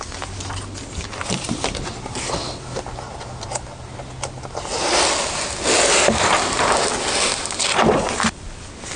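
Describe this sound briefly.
A clear plastic cutting mat and sheets of glitter heat transfer vinyl being handled and laid down on a plastic-covered table: irregular crinkling and crackling of stiff plastic with scattered clicks.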